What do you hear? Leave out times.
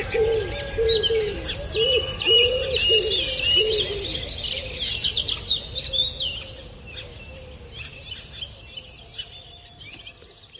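A countryside dawn chorus of many small birds chirping and singing over one another, with a steady low rumble underneath.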